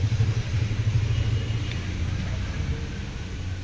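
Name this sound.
engine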